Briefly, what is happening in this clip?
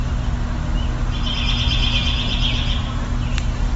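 Small birds chirping in short high calls.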